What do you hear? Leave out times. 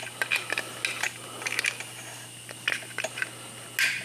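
Hard plastic parts of a Garmin Striker 4 transducer mounting bracket clicking and knocking as they are handled and fitted together by hand. The clicks are irregular and come in several flurries.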